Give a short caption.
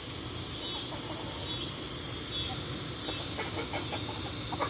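A flock of backyard chickens foraging, with scattered soft clucks and pecking, over a steady high insect chirring.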